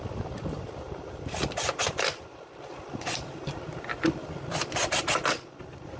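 Makita UC4551A electric chainsaw parts being handled on a bench: quick clicks and scrapes, bunched in two short flurries about one and a half and four and a half seconds in, with a couple of single clicks between them.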